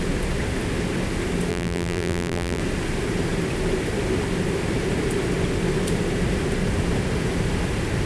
Colchester, Essex, UK - Thunderstorm Colchester, Essex. july 19th - Early Morning
Thunderstorm Colchester, Essex. july 19th - Early Morning
Original recording was 3 hours in Length - excerpt.
19 July 2014